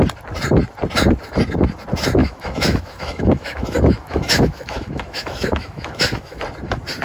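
A runner's heavy breathing close to the microphone, in short puffs of about two a second.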